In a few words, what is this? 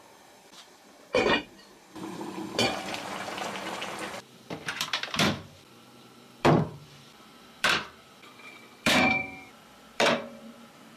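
dishes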